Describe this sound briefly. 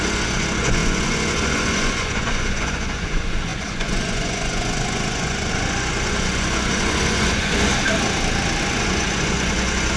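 Indoor rental go-kart engine running hard under way, heard on board, its note shifting up and down with the throttle through the corners, with other karts' engines running alongside.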